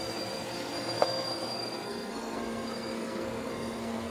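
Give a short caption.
Upright vacuum cleaner running over an entrance mat, with a steady high-pitched whine over the motor.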